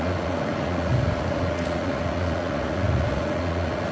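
Steady machine hum with one constant mid-pitched tone over a low drone and a hiss-like background, swelling slightly about a second in and again about three seconds in.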